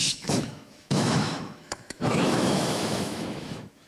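Two short hissed sounds near the start, then the audience breaks into applause twice: a sudden burst about a second in that fades, and a longer burst from just past halfway until near the end.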